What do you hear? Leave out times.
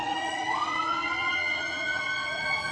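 Several emergency-vehicle sirens wailing at once, their pitches sweeping slowly down and back up out of step with one another.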